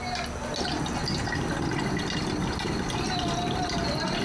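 Water inside a glass dual-recycler dab rig bubbling faintly as air is drawn slowly through it, a loose run of small drips and pops.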